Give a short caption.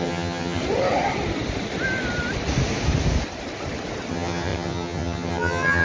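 Ocean surf washing on the beach, a steady rushing noise, with a few distant high calls rising and falling in pitch.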